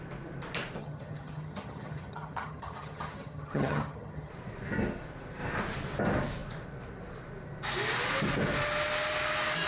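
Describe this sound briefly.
A few scattered knocks and taps.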